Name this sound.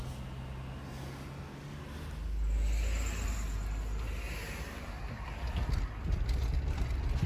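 car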